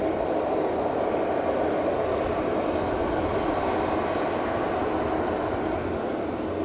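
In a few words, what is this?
rumble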